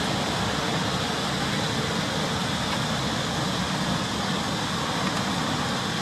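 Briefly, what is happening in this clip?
Steady outdoor background noise.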